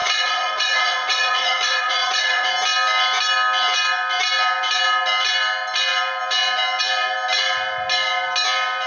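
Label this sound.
bell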